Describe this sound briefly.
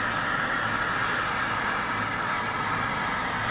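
Handheld gas torch burning with a steady hiss, its flame played over a freshly thrown clay vase on a potter's wheel.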